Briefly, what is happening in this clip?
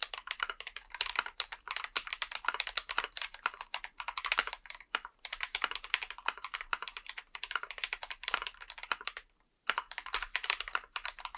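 Typing on a GMMK Pro mechanical keyboard fitted with Novelkeys Cream linear switches lubed with Krytox 205g0 on a polycarbonate plate, with Durock stabilizers.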